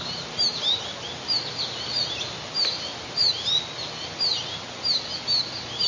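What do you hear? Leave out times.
Small birds chirping.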